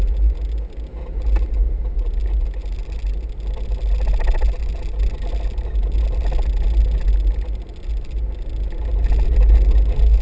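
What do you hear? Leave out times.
A 4x4 driving over soft desert sand dunes: a low, uneven rumble of engine and wind that swells and fades, with a few sharp knocks along the way.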